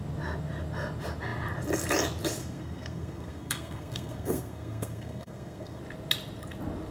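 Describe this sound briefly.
A person eating sauced green mussels close to the microphone.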